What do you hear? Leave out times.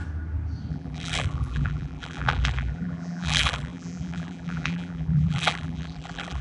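Short, dry rasping strokes of abrasive paper worked by hand against a steel knife blade, about ten at uneven intervals, tidying up the heel of the edge.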